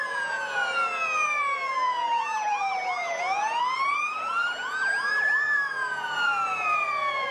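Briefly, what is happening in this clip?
Several fire engine sirens sounding at once.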